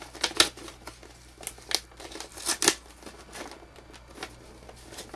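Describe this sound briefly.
A parcel's wrapping crinkling and rustling as it is opened by hand, with irregular sharp crackles.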